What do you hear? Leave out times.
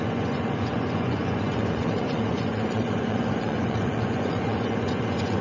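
A 1990 Jeep driving at a steady speed: its engine runs at an even, unchanging pitch under a constant rush of road noise.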